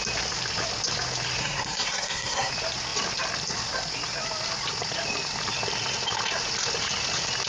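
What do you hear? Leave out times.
Chicken afritada simmering in a pan, the sauce bubbling faintly with scattered small pops and crackles.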